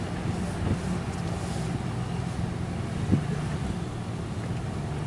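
Ram 1500 Laramie pickup's engine running at low, steady revs, heard from inside the cab as the truck creeps along an off-road trail. A single light knock about three seconds in.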